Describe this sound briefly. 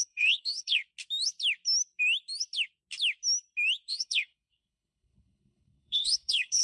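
Oriental magpie-robin singing: three bouts of rapid, clear whistled notes that slide up and down in pitch.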